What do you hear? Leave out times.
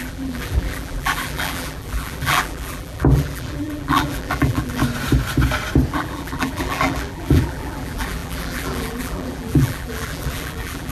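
Palms rolling soft potato gnocchi dough into a rope on a floured wooden board.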